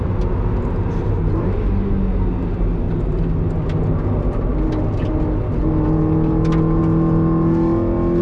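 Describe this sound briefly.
Mazda NB Roadster's inline-four engine pulling hard at steady high revs on a circuit lap, heard from inside the cabin with tyre and wind noise.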